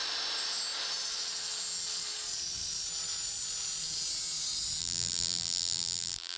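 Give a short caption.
Angle grinder with a thin cutoff disc running and cutting through the metal outer casing of a parking-brake cable, leaving the inner cable intact. The motor's steady whine sits under a loud grinding hiss that eases briefly a few times as the disc comes off the work.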